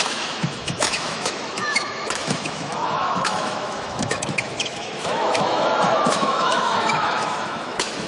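Badminton rally: rackets striking the shuttlecock in a series of sharp hits, with players' shoes squeaking on the court mat.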